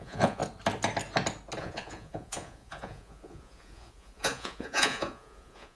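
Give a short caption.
Hammer blows forming the flange of an annealed copper tube plate over a wooden former held in a bench vise. First comes a flurry of loud, irregular blows.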